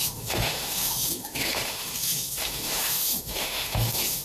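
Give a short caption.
A bare hand kneading and squeezing a soft potato mixture with grated carrot and chopped herbs in a bowl: irregular squishing and soft smacking sounds.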